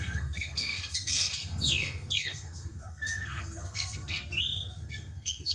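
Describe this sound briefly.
Juvenile drongo (srigunting) singing a quick, irregular run of short, sharp chirps and whistles, some sliding up or down in pitch, over a steady low hum.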